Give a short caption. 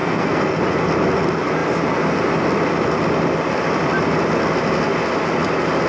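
Steady, loud cabin noise inside an Airbus A320-232 in flight through cloud: its IAE V2500 turbofan engines and the rush of air past the fuselage. The noise is an even rushing sound with a faint hum underneath.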